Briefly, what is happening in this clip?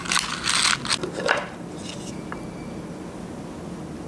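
Food being packed into a bento box by hand and with chopsticks.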